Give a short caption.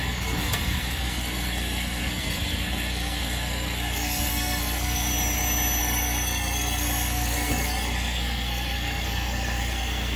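Kenworth truck's engine running steadily, driving the hydraulics of an A.R. Williams knuckle boom crane as the boom is folded down, with a steady whine under the engine hum.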